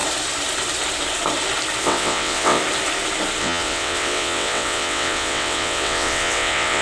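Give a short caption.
Grated carrot cooking in milk and sugar, bubbling and sizzling in a nonstick pan while a wooden spatula stirs it. The sugar has loosened the mix into a syrupy liquid that is cooking down.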